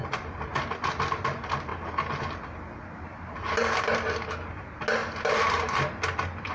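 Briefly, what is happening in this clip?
Metal fork clinking and scraping against a food container and an air fryer basket as chicken drumsticks are forked out and dropped in.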